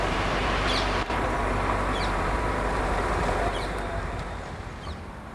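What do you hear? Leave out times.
Steady engine rumble with hiss.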